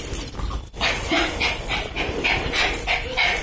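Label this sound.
dog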